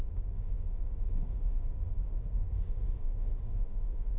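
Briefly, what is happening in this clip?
Ford EcoSport driving along an unpaved track: a steady low rumble of engine and tyres on the rough surface, with faint scattered ticks throughout.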